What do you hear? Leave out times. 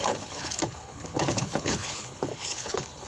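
Plastic washing-machine housing and parts being handled and fitted by hand.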